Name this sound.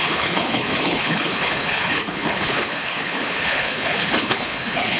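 train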